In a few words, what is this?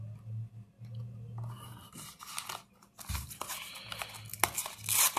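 sticker packet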